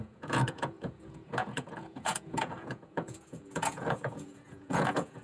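Irregular light metallic clinks and clicks of pliers knocking against a kitchen faucet's threaded end while a water filter fitting is worked onto it, about two or three a second.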